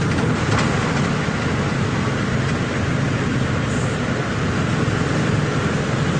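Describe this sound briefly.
Steady road noise inside a moving car: engine and tyres running on a wet road, a constant low rumble with a hiss on top.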